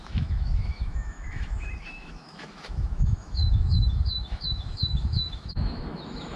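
Small birds singing: scattered chirps, then a run of about seven quick, high repeated notes in the middle. Underneath, low thudding of walking footsteps and handling on the microphone.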